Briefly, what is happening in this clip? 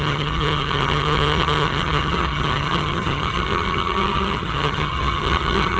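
Shifter kart's two-stroke engine running hard at high revs, heard from on board.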